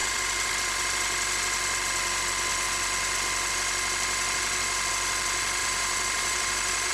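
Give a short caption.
A 1999 Toyota Camry's 2.2-litre four-cylinder engine idling steadily, heard from underneath close to the front of the engine: an even mechanical whirr with a steady high whine over it.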